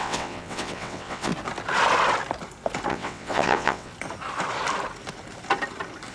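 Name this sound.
horse hooves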